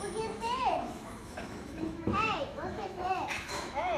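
Children's voices in the background: high-pitched talking and exclamations that rise and fall, loudest about a second in and again around two and a half seconds.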